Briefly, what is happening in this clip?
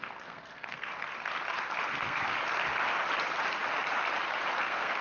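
Audience applauding.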